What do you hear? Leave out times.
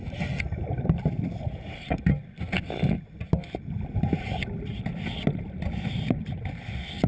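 Muffled underwater water noise heard through a GoPro's waterproof housing held below the surface, uneven sloshing and gurgling with frequent short knocks and scrapes from the camera being handled.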